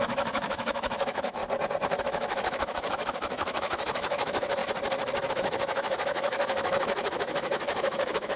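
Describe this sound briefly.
Handsaw rasping through a wooden pole.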